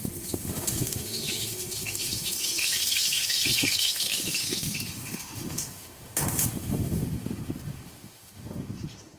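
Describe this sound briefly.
Hot oil sizzling in a cast-iron skillet as whole fried crappie are lifted out with tongs, oil dripping off the fish back into the pan.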